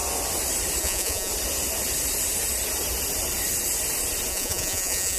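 A train horn sounds and cuts off about half a second in, followed by the steady rumble and hiss of Amtrak Superliner bilevel passenger cars rolling past.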